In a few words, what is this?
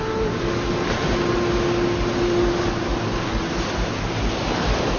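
ocean waves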